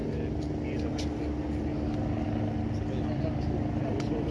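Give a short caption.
Steady hum of motor-vehicle engines, with indistinct voices of people talking.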